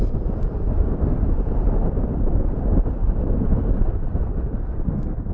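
Strong wind gusts buffeting the microphone: a loud, continuous low rumble, with gusts of about 22 mph.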